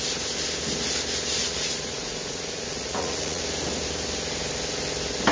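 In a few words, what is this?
sandpaper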